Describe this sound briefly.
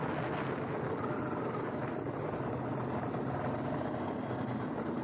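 KTM 790 Adventure's parallel-twin engine running steadily as the bike rides a gravel trail, with wind on the microphone.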